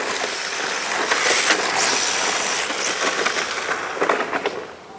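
RC drift car with a brushless motor sliding across asphalt on hard drift tyres: a loud hiss of tyre scrub with scattered ticks and a high whine. It swells in the middle and dies away about three-quarters of a second before the end.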